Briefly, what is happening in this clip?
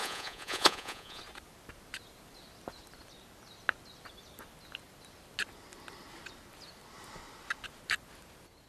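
Scattered sharp clicks and light knocks of small plumbing fittings and tools being handled on a wooden workbench.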